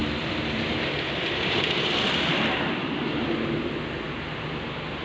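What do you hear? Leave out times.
Road traffic.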